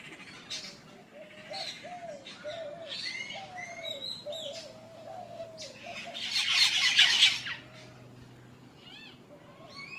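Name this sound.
bird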